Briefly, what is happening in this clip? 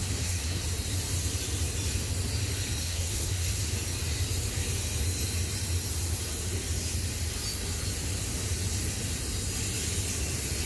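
Double-stack intermodal freight train's container well cars rolling past: a steady low rumble with a hiss from the wheels on the rails, unbroken throughout.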